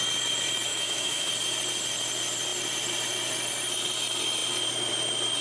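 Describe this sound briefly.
Bandsaw running with a narrow blade cutting along a letter outline: a steady, even machine sound with a high whine over a low hum.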